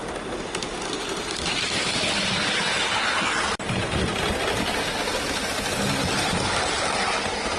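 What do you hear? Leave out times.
Hornby model HST power cars running on model railway track.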